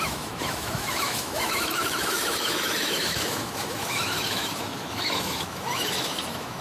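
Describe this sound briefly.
Axial SCX10 RC crawler's electric motor and geared drivetrain whining as the truck drives over grass and rocks.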